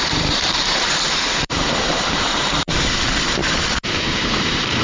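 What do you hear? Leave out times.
Steady hiss of a portable butane canister stove burning under a small pot.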